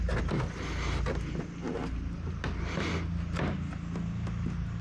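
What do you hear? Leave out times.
Plastic body panels of a Can-Am Spyder RT being handled and pushed into place.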